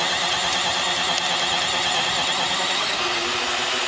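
Power drill running steadily, boring a 7/8-inch auger bit through a wooden fence post.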